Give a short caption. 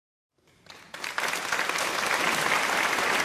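Audience applause.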